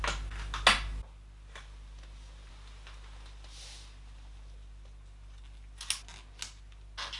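Sharp clicks as a laptop RAM module's spring retention clips are pushed open and the stick is released, over a low rumble of hands handling the chassis. Near the end comes a cluster of lighter clicks from handling small parts inside the laptop.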